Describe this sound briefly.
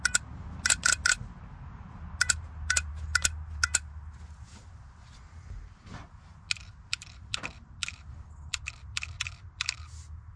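The solenoids on the top cover of a Ford 7.3 IDI diesel injection pump clicking in and out as 12 volts from jumper leads is touched on and off, about twenty sharp clicks with a brief metallic ring at irregular intervals, some in quick pairs. The solenoids are working as intended.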